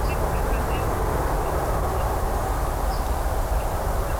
Sounds of lake Žirgų g., Utena, Lithuania - Sounds of lake
Sounds of lake
11 October 2018